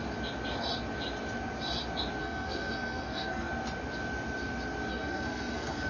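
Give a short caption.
Electric freight locomotive running at a steady speed, heard from inside the driver's cab: continuous running noise with a constant high whine that holds one pitch, and scattered short high clicks and squeaks from the wheels and track.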